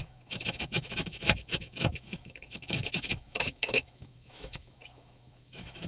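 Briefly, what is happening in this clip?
Steel chisel paring beech wood inside the throat of a wooden hand plane body: a string of short cutting strokes.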